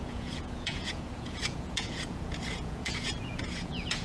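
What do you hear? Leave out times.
A scythe blade being whetted with a stone.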